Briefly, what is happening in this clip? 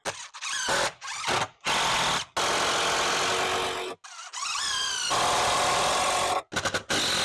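Old wooden porch step boards being pried up with a pry bar.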